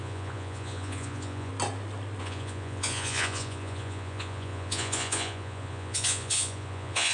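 Slotted metal spatula stirring mutton pieces in a little water in a metal pan, over a steady sizzle. The spatula scrapes and clinks against the pan once about one and a half seconds in and several times in the second half, loudest near the end.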